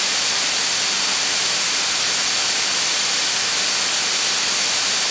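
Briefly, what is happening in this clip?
Steady cabin noise of a Beechcraft A36 Bonanza in cruise descent: engine, propeller and airflow blend into an even rush, with a faint steady high-pitched whine.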